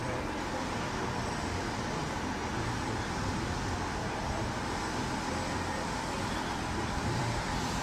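A steady engine drone with a low rumble that runs on unchanged.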